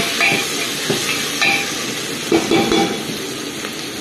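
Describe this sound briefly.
A metal spoon stirring and scraping onions and chopped tomato frying in oil in a pressure-cooker pot, over a steady sizzle. The spoon scrapes and clinks against the pot's metal sides.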